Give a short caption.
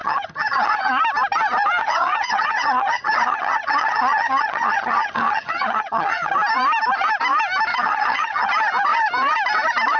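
A large flock of lesser Canada geese calling overhead.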